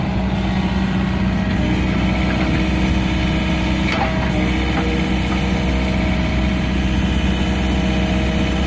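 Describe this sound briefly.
Yanmar ViO55-6A mini excavator's 47 hp Tier 4 diesel running steadily while the boom and bucket are worked.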